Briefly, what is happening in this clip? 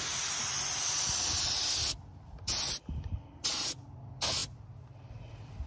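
Air-fed gravity spray gun hissing as it sprays clear coat, the trigger held for long passes with several short breaks between them.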